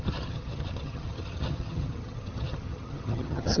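A flying insect buzzing steadily with a low drone, under faint rustling.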